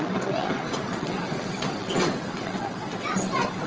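Park ride train rolling slowly into its covered station: a steady running rumble with indistinct voices of people on the platform, and a single knock about two seconds in.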